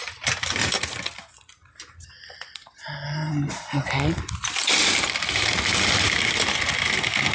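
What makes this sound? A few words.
shopping cart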